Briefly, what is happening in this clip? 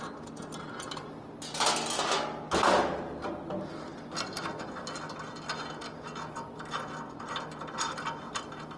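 Socket ratchet clicking in short runs while mounting nuts and bolts are removed.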